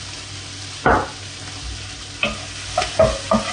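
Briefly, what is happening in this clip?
Sliced peppers and onion sizzling on high heat in a stainless steel sauté pan, with a steady hiss of frying.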